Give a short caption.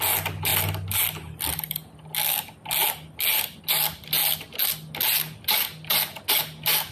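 Hand ratchet wrench clicking as it is swung back and forth on a bolt, in short rattling strokes.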